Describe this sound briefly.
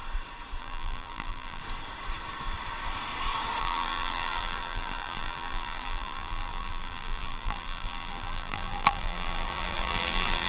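Riding noise from a moving bicycle: wind buffeting the handlebar-view camera's microphone, with traffic passing on the road.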